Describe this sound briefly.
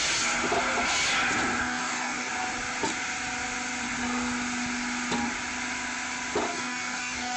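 Trailer-mounted firewood processor running steadily.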